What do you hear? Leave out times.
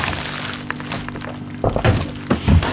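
Plastic bag crinkling and rustling in a hand, with scattered knocks and clicks from handling, over a low steady hum.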